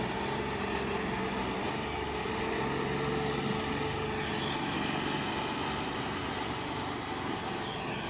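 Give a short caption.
John Deere 5210 tractor's three-cylinder diesel engine running hard as it pulls a subsoiler deep through dry, hard ground.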